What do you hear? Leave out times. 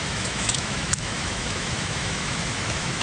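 Heavy typhoon rain falling steadily as a dense, even hiss.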